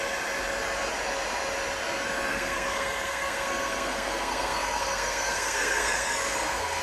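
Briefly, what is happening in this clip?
Handheld electric heat gun running steadily, a continuous rush of blown air with a faint steady tone in it, as it heats PEX tubing to soften it for bending.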